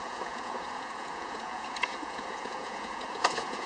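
Horse loping on arena sand: muffled hoofbeats under a steady hum of background noise, with two sharp clicks, about two seconds in and near the end.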